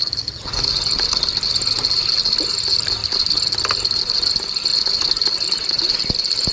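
Steady, high-pitched chorus of insects droning without a break, with a few faint clicks.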